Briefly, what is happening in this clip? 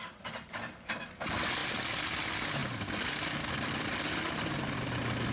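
A 1000 hp single-row aircraft radial engine being started: a falling whine as the hand-cranked starter winds down.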